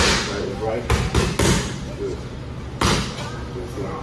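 Punches in boxing gloves smacking into focus mitts: a single sharp smack, then a quick three-punch combination about a second in, and one more smack about three seconds in.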